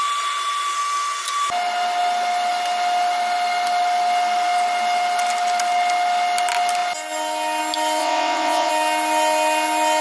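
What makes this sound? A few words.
table saw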